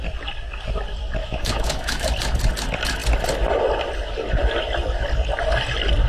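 Underwater sound in a swimming pool: a steady muffled rumble of moving water, with a run of sharp bubbling crackles about one and a half to three and a half seconds in as swimmers kick and release air.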